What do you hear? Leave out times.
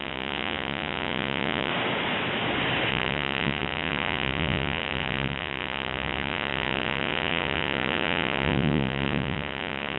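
Strong, gusty storm wind tearing through trees, leaves rustling hard.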